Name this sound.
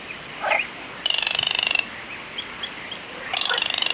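animal call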